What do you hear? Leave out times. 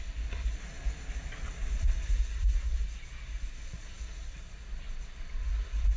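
Wind buffeting the camera microphone as it rides downhill on a snowboard, a low gusting rumble that swells and dips with a few short thumps, over a faint hiss of the board sliding on the snow.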